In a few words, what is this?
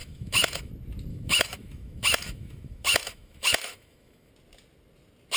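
airsoft gun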